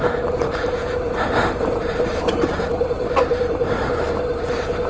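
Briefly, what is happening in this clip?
Motorcycle engine running at a low, steady pitch as the bike rolls over a rocky, leaf-strewn dirt trail. Tyres crunch and stones knock and scrape underneath at irregular moments.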